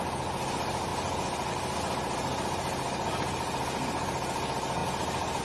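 Steady drone of running machinery, with a fast, even pulsing and a constant hum.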